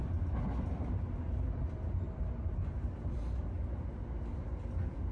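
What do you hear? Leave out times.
Inside a commuter electric train under way: a steady low rumble of wheels on rail, with scattered irregular clicks from the rail joints.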